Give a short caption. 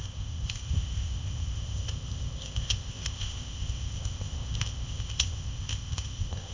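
Baby macaque chewing and smacking on a piece of fruit: a few small, sharp, scattered clicks over a steady low rumble.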